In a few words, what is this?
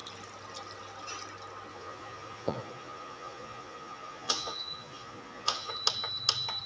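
pouring water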